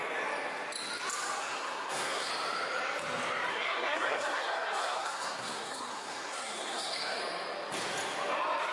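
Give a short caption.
Live sound of an indoor basketball game: players' voices and shouts over a basketball bouncing on the court.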